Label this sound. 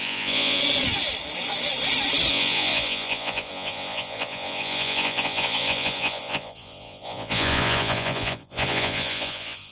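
power drill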